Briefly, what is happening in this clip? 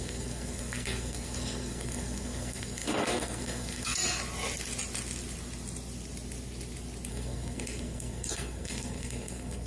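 Metal slotted spatula scraping and clinking against a stainless steel frying pan as fried mushroom caps are lifted out.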